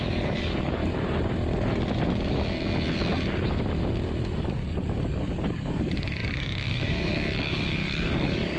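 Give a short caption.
Enduro motorcycle engine running as the bike rides along a dirt forest track, heard from on board.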